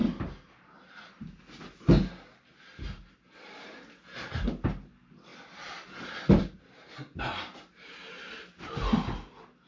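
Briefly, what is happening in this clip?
A person doing chest-to-floor burpees on a hard floor.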